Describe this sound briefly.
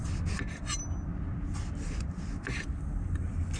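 Kitchen knife slicing Roma tomatoes on a bamboo cutting board.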